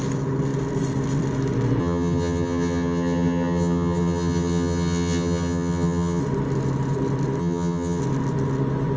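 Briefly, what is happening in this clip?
Miller Econotig transformer TIG welder humming while TIG welding steel in DC negative, the hum swelling and easing as the foot pedal raises and lowers the current.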